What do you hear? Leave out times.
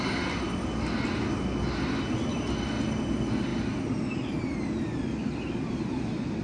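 Parramatta Light Rail tram, a CAF Urbos low-floor light rail vehicle, running past close by with a steady rumble and a thin electric whine.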